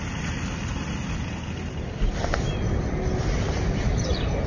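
Spirit (alcohol) stove burning under a pot with a steady low rushing hiss. About two seconds in, a few knocks and clicks from handling come in over it.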